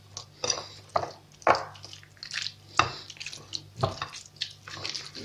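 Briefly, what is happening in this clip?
Hand rubbing and squeezing pieces of meat in an oily herb-and-spice marinade in a bowl.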